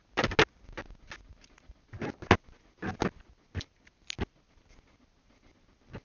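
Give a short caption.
Irregular sharp clicks, taps and short rustles of wire, plastic crimp connectors and hand tools being handled on a tabletop while wiring is stripped, joined and crimped.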